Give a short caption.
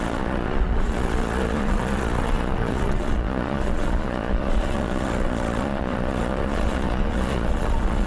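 Hino Poncho small diesel bus heard from inside the passenger cabin while under way: a steady engine hum over road and running noise.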